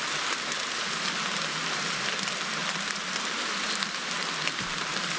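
Steady rain falling on rainforest foliage: an even hiss with scattered ticks of individual drops.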